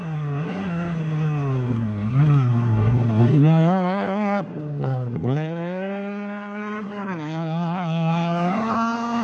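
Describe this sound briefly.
Rally cars' engines run at high revs, climbing in pitch through the gears and dropping sharply at each change, as the small hatchbacks come past one after another.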